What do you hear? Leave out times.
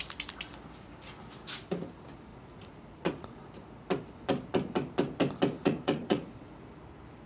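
White paint marker being shaken, its mixing ball rattling in quick even clicks. There are two spells.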